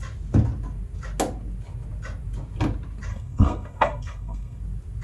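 Irregular light clicks and knocks of plastic reverse-osmosis fittings and tubing being handled, about a dozen over several seconds, the sharpest just under one and a half seconds in, over a low steady hum.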